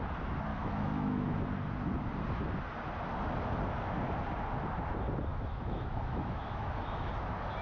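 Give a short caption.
Steady road traffic noise of cars passing close by, mixed with wind buffeting the microphone.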